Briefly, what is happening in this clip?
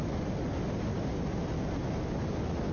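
Piper Arrow's single piston engine and propeller running steadily, heard as a loud, even drone inside the cabin.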